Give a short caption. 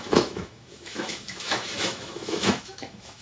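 Irregular knocks, clacks and rustles of craft supplies and cardstock being handled and sorted on a worktable.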